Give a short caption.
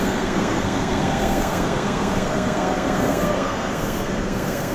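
Tobu 9050 series electric train heard from on board, running on the rails with a steady rumble.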